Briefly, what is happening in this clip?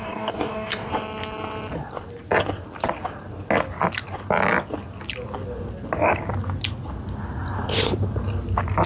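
Close-miked eating: a person chewing a seafood papaya salad with crunches and irregular wet mouth clicks and smacks.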